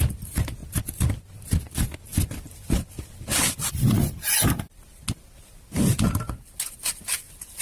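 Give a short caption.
Kitchen knife cutting a green bell pepper on a wooden cutting board.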